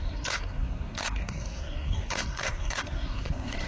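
Nikon D7200 DSLR shutter firing about five times: two single shots, then three in quick succession, with a few fainter clicks near the end, over faint outdoor background noise.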